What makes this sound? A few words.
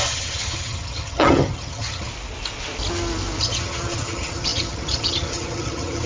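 grill sizzle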